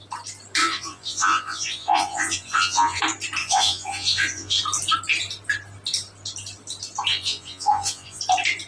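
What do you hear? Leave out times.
A cat lapping water from a bowl: faint, quick, irregular wet clicks of the tongue, going on in runs with short pauses, over a low steady hum.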